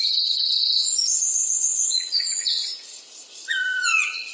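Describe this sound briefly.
Several forest songbirds singing over one another.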